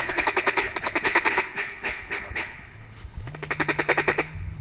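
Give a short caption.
Cocobolo wooden duck call blown in a fast, pulsing chatter, in several long runs with short breaks between them, calling to ducks in flight.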